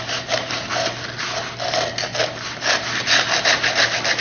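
Small steel C-clamps' threaded screws being turned by hand to tighten them: a faint, dry rasping in quick repeated strokes.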